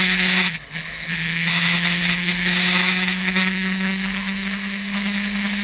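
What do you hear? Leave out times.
Motorcycle engine heard from on board while riding, its note falling and rising with the throttle through a run of bends.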